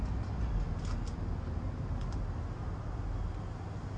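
Steady low rumble of distant road traffic, with a few faint clicks in the first couple of seconds.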